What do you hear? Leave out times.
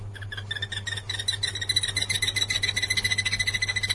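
Takur tenggeret (yellow-eared barbet) calling.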